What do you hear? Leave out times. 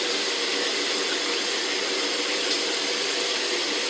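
Shower water running steadily, an even hiss that never changes, with a faint steady hum beneath it.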